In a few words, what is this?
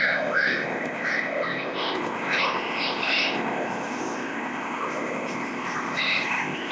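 children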